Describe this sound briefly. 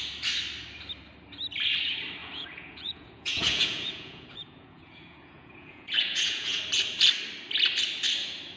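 Several budgerigar nestlings, about 16 days old, making hungry begging calls.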